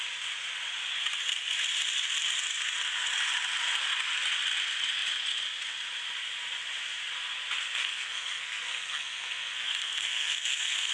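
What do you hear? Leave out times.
HO scale electric model train running on sectional track: a steady mechanical whir and rattle from the small locomotive motor and wheels, growing louder and softer as the train circles nearer and farther away.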